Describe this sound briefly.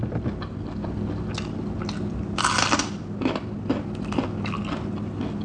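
Close-up eating sounds.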